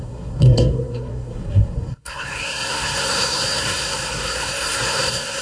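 Cold butter dropped into a glass bowl with two thuds, the first with a brief ring. Then an electric hand mixer runs steadily, its beaters whisking the cold butter.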